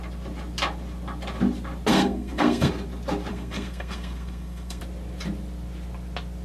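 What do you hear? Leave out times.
Hex key clicking against screws and aluminium chassis panels of a Caselabs Magnum SMH10 case while a panel is aligned and screwed together.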